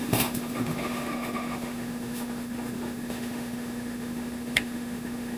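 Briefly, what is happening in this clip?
Hands and long fingernails working bobby pins into curled hair.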